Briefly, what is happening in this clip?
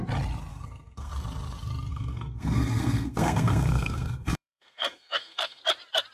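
Spotted hyena giggling in two short bursts of quick, pitched calls.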